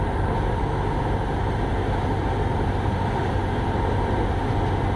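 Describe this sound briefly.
Cessna 172 Skyhawk's piston engine and propeller droning steadily, heard inside the cockpit in flight.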